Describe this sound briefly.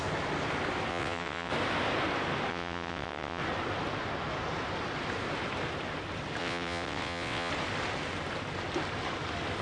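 Small waves washing onto a sandy beach on calm water.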